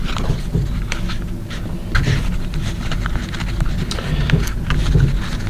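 A deck of trading cards being handled: the edges of the stacked cards rub and slide under the fingers, with small clicks and one sharper click about two seconds in.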